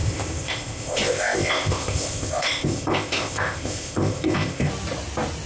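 Spatula knocking and scraping against a frying pan as food is stirred, over the sizzle of food frying. The knocks come thick and fast from about halfway through.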